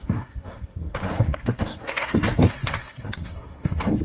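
A horse's hooves on snow-covered ground as it pushes a large ball, with a dense run of knocks and scuffs in the middle.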